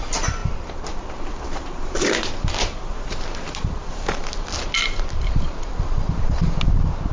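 Footsteps crunching over debris and grit, with a few sharp cracks and knocks over a low rumble.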